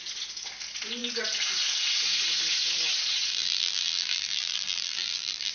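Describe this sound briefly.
Food sizzling in a frying pan.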